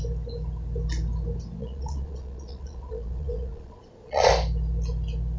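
A person eating, with small wet mouth clicks and smacks from chewing over a steady low hum. About four seconds in comes one short, loud breath through the nose, a snort.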